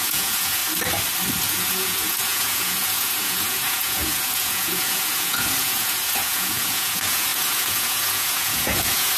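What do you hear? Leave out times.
Marinated pork chops and pork belly sizzling on an indoor tabletop grill: a steady frying hiss with a few sharp pops of spitting fat.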